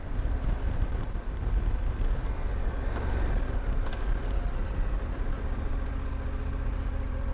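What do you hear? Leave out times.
Heavy wind buffeting and road rumble on a camera microphone on a KTM 1290 Super Adventure motorcycle coasting downhill with its fuel nearly gone.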